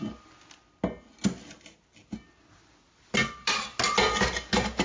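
A spoon clinking against a glass mixing bowl and a stemmed dessert glass while cream is scooped and spread: a few light clinks, then a busy stretch of clinks and knocks near the end.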